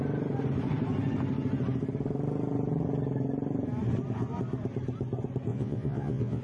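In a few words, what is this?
motorcycle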